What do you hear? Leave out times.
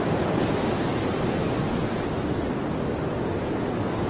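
Steady rushing wind.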